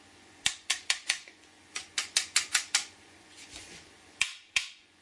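A hand tapping sharply on a hard surface: four quick taps about half a second in, a faster run of six or seven around one and a half to two and a half seconds in, and two more near the end.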